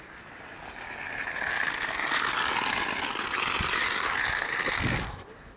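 Water from a garden hose spraying onto gravel and concrete: a steady hiss that builds over the first two seconds and stops abruptly about five seconds in.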